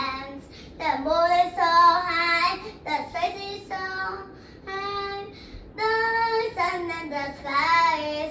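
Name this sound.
child singing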